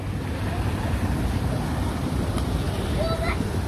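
Steady rush of running water from an artificial stream flowing down a shallow rocky channel and spilling onto a metal drain grate.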